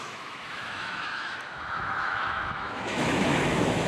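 Cars passing at speed on a test track: a steady rush of tyre and wind noise that grows louder, swelling further about three seconds in.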